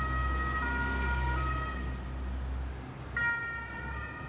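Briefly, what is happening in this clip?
Two-tone hi-lo sirens of a Carabinieri escort convoy passing at speed, several sirens overlapping in stepping high and low notes.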